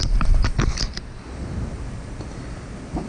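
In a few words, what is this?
handling noise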